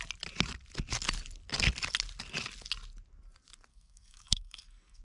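Gloved hands scraping and raking loose dirt and broken glass debris out of a dump-pit wall: a quick run of crunching scrapes for about three seconds, then quieter, with one sharp click a little past the middle.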